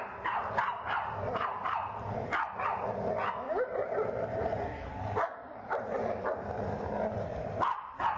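Dogs barking and yipping in play while tugging on a toy in a tug-of-war, the sound going on without a break.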